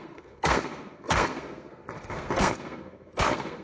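Glock 19 9mm pistol firing four shots in two pairs about two-thirds of a second apart, with a longer pause between the pairs. Each shot is a sharp crack with a short echoing tail.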